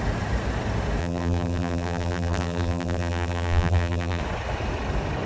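A Volkswagen sedan's engine running with a steady low rumble as the car reverses slowly into a parallel-parking space. There is a short click about two and a half seconds in and a brief low bump near four seconds.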